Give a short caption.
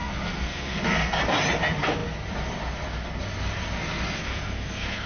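Loaded coal train's hopper cars rolling past.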